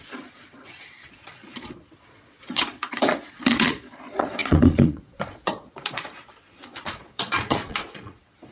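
Knocks and clatters of a plastic blender jug full of mango milkshake being lifted off its motor base and set down on a counter. The loudest is a deep thump a little before the middle.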